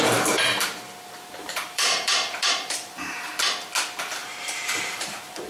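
A few light, irregular clinks and knocks of metal and stone as a heavy rock slung from a Hoyer lift is lowered and guided into a rock saw.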